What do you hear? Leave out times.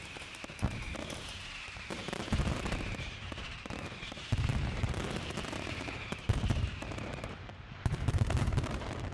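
Aerial fireworks display: dense continuous crackling.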